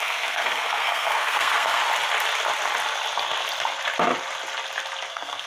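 Sliced green chillies frying in sesame oil in a pan: a steady sizzle that slowly fades, with one brief knock a little over three and a half seconds in.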